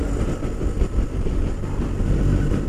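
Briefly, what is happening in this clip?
BMW R1250 GS boxer-twin motorcycle engine pulling through the gears while riding. Its note climbs several times and drops back between climbs, over a constant low rumble.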